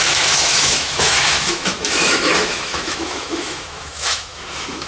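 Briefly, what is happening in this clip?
Handling noise as a metal-cased radio is lifted and turned over among its packing: irregular rustling of bubble wrap and foam.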